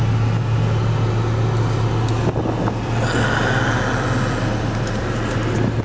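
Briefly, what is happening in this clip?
1995 Volvo 850's inline five-cylinder engine idling steadily, heard from inside the cabin as a low, even hum.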